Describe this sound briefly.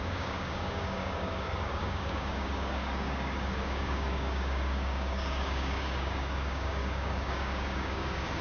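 Street traffic with a vehicle engine running close by: a deep, steady rumble whose pitch drops slightly late on.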